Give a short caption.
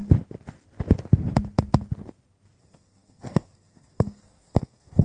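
Typing on a smartphone touchscreen keyboard.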